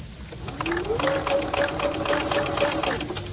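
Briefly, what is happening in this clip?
Electric sewing machine stitching a seam in a short burst.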